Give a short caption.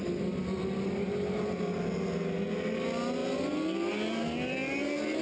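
Several winged outlaw dirt-track race cars running hot laps together, their engines overlapping. Each engine's pitch repeatedly climbs as the car accelerates off the turn and falls away as it passes, and the sound never lets up.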